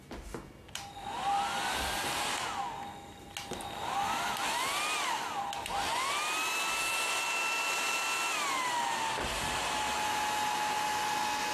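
Handheld hair dryer blowing, switched on and off several times with clicks, its motor whine rising as it spins up and falling as it slows. Then it runs steadily for several seconds, drops to a lower pitch, and stops near the end.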